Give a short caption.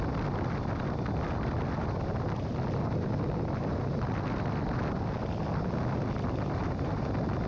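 Steady wind rush on the microphone of a sport motorcycle riding at highway speed, with the motorcycle's engine running underneath.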